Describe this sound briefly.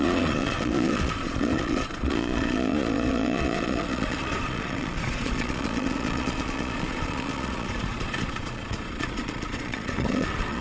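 Enduro dirt bike engine heard close up from the handlebars, revving up and down again and again as the bike rides a rough forest trail, with knocks and rattles from the bike over the ground.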